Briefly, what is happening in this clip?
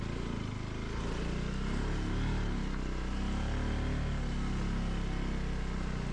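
Bajaj Pulsar NS200's single-cylinder engine running as the motorcycle is ridden along a rough dirt lane, its revs rising and falling.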